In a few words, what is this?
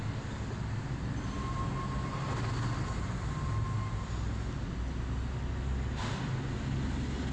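vehicle engine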